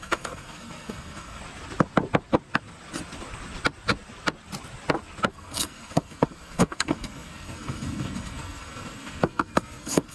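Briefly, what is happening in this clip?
Small machete chopping and splitting a thin bamboo stick stood on a wooden block: sharp knocks, irregular and often in quick runs.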